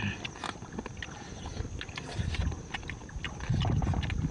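Close-up eating sounds: wet chewing and lip smacks with many short clicks, over a steady, pulsing high drone of night insects.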